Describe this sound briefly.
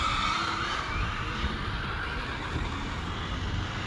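Radio-controlled cars running on a track, their motors whining and rising and falling in pitch as they speed up and slow down.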